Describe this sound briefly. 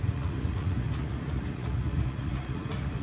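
Double-stack container train's well cars rolling past: a steady low rumble of wheels on rail, with sharp clicks of the wheels over the track joints.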